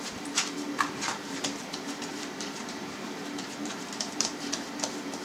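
Hands pressing and smoothing a round of dough on a non-stick-lined baking tray: faint scattered taps and rubbing, over a steady low hum.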